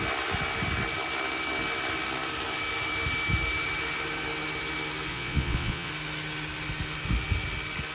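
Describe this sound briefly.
Radio-controlled Bell 412 scale model helicopter (Roban Super Scale 800) spooling up and lifting off into a hover.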